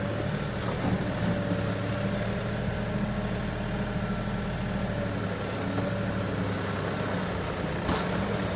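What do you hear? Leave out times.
Kioti NX6010 compact tractor's diesel engine running steadily as the tractor crawls over creek rocks, with a handful of sharp clunks and scrapes. The crunching is the tin shields on the tractor's underside scraping on the rocks.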